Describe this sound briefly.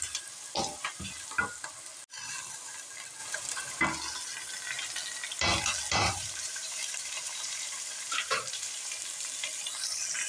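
Chopped onions frying in oil in a metal wok with a steady sizzle.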